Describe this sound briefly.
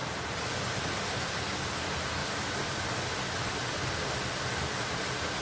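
Steady rush of flowing water, an even hiss without breaks.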